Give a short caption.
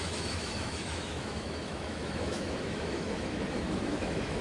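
Freight train cars of boxcars and hoppers rolling past, with steady wheel rumble and rail clatter.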